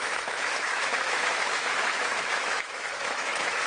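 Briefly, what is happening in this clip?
Audience applauding: a dense patter of many hands clapping that starts at once, holds steady.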